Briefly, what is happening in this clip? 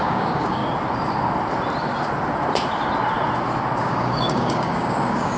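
Small birds chirping faintly now and then over a steady hiss of outdoor background noise among trees.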